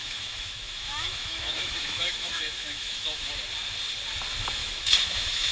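Wind rumbling on the microphone, with faint, indistinct voices of people talking and a steady high hiss; a brief sharper noise comes about five seconds in.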